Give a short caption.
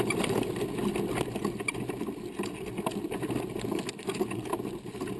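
Wheels of a custom running wheelchair rolling over a dirt and gravel trail.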